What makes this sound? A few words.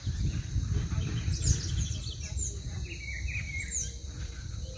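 birds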